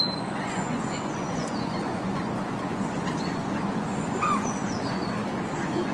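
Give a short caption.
Outdoor ambience.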